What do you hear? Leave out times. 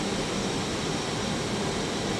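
Steady flight-deck noise of a jet airliner in flight.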